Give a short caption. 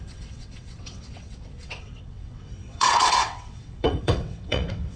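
Sharp metallic clinks and clanks from a four-way lug wrench and steel lug nuts.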